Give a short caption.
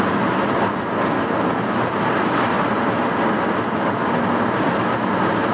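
Steady road and engine noise heard inside a moving car's cabin: an even rushing hiss.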